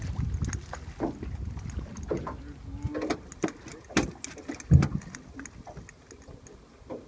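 Scattered knocks, clicks and thumps of people moving about and handling rods on a fishing boat's deck, over a low rumble of wind on the microphone; the loudest is a heavy thump about five seconds in.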